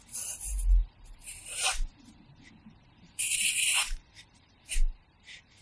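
Pencil writing on paper: three scratchy strokes of under a second each, then two quick short ticks near the end, as hiragana characters are drawn in a practice notebook. Soft low thuds come with the ends of several strokes as the pencil presses into the notebook on its pad.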